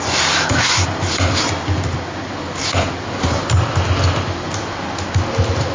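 A handful of separate keystrokes on a computer keyboard, slow and irregularly spaced, as a line of code is typed.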